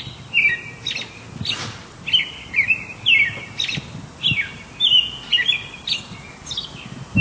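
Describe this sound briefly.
A songbird singing a long run of quick, short downslurred chirps.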